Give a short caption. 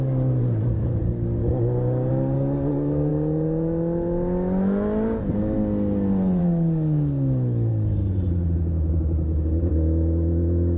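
An engine running and changing speed slowly.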